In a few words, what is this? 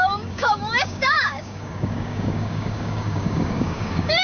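child voice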